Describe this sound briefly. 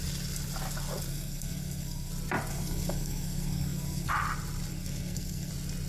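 Egg-and-mozzarella chaffle batter sizzling steadily inside a closed Dash mini waffle maker.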